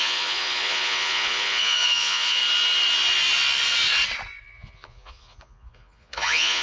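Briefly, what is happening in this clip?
Cordless circular saw cutting through white PVC pipe.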